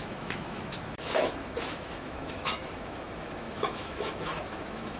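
A cleaver and knives cutting raw lamb on a wooden chopping board: a handful of scattered knocks and scrapes of blade on wood, the loudest about one and a half seconds in.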